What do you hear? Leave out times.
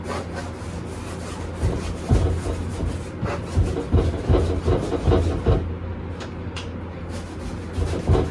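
Paintbrush scrubbing and dragging paint across a large canvas in irregular rasping strokes, some quick and close together.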